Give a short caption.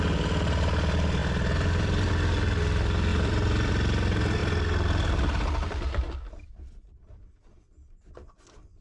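Electric power saw running steadily as it cuts a hole for a speaker.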